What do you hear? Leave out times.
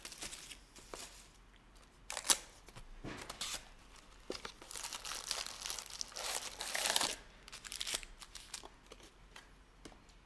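A cardboard box of 2020 Select Footy Stars Prestige trading cards being torn open and its foil packs handled, crinkling and rustling.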